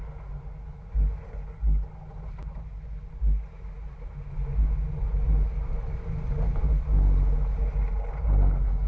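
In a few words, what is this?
car exhaust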